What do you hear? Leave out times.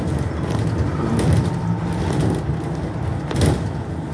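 A trolleybus in motion, heard from inside: a steady low rumble with frequent rattles and knocks from the body over the road.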